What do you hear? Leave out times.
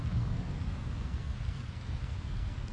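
Heavy rain falling steadily, with scattered raindrop ticks over a steady low rumble.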